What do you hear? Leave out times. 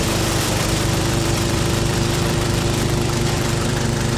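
Small engine-driven chopper-shredder running steadily under load, chopping green fodder, with a dense hiss of cut material over the engine tone.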